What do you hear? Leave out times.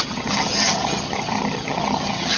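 A kitten purring steadily, with short bursts of rustling from handling.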